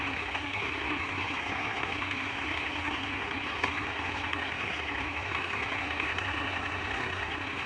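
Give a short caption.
Powertrac Euro 47 tractor's diesel engine running steadily while it drives a compact round baler through paddy straw, growing a little fainter as the tractor moves away.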